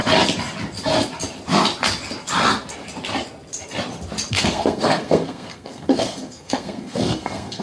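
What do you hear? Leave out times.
An English bulldog snorting and grunting as he noses a rubber Kong toy around a hard floor.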